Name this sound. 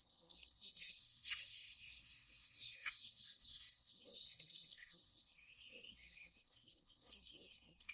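insect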